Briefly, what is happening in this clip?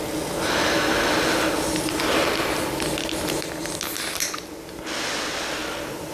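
Air from a CPAP machine hisses through a Fisher & Paykel Brevida nasal pillow mask with its vent diffuser fitted, swelling and easing with each breath. A faint steady hum runs underneath.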